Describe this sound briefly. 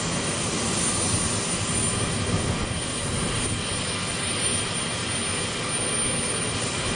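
Jet engines of a Tu-154 airliner in flight, a steady rushing noise at an even level.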